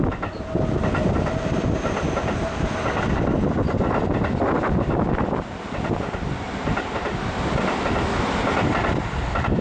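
Keio Line electric commuter train passing close by at speed, its wheels clattering rapidly over the rail joints, until the last car clears about nine and a half seconds in and the sound falls away.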